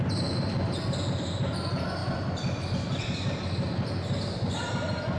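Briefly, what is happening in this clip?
Basketball game on a hardwood court: the ball being dribbled and sneakers squeaking on the floor, with short high squeaks coming and going. Under it runs a steady low rumble.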